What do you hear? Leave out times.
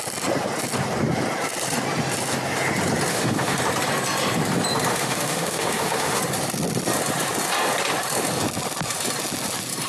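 Stick (arc) welding on steel plate: the electrode arc crackles and spits, with scattered sharp metallic knocks throughout.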